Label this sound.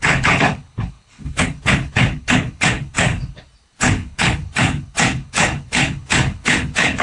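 chopping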